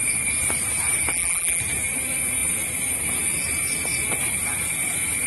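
Insects droning steadily in a high, unbroken hum, with a few faint ticks.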